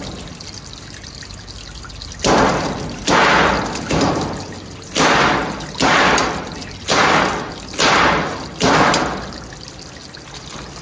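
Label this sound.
impacts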